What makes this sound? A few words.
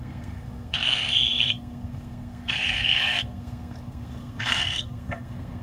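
cockatiel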